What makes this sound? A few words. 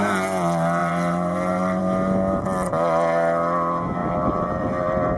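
car engine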